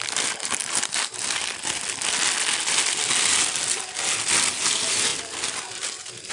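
Clear plastic packaging crinkling and rustling as it is handled. The noise is steady with many small crackles, loudest in the middle and tailing off near the end.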